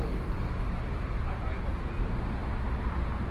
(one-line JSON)
{"title": "Sec., Zhongzheng Rd., 五結鄉二結村 - In front of the convenience store", "date": "2014-07-25 17:46:00", "description": "In front of the convenience store, Traffic Sound\nSony PCM D50+ Soundman OKM II", "latitude": "24.71", "longitude": "121.77", "altitude": "11", "timezone": "Asia/Taipei"}